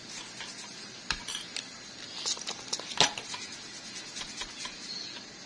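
Light clicks and scraping of metal nail-care tools being handled and worked at a toenail, scattered over a few seconds, with one sharper click a little over two and a half seconds in. A faint steady hiss underneath.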